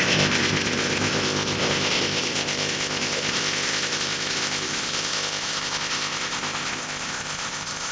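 Modified pulling tractor with several piston engines, about 55 litres in all, running at full throttle as it drags the weight sled: a loud, steady, rapid engine rattle.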